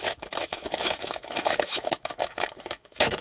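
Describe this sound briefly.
Foil wrapper of a hockey trading-card pack being torn open and crinkled by hand.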